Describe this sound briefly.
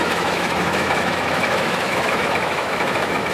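Kubota DC-105X rice combine harvester running steadily while harvesting: its diesel engine and cutting and threshing machinery go together as one continuous mechanical noise.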